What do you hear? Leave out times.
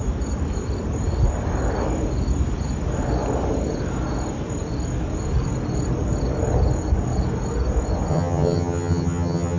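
Insects chirping steadily in a high-pitched, evenly pulsing chorus.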